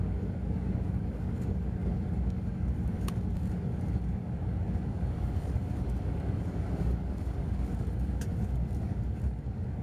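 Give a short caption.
Mercedes-Benz O-500RSD coach's diesel engine and road noise heard inside the cabin of the double-decker's upper deck while it drives at a steady pace: a continuous low rumble and hum, with a couple of faint clicks.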